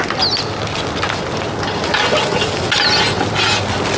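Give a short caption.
Wood fire crackling and hissing in the firebox of a wood-fired pottery kiln as it is stoked with sticks, with scattered sharp cracks and pops.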